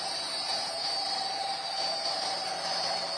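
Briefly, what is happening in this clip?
Electric motor of a solar-powered tubewell running steadily, driving the well pump by V-belt, with a constant whine.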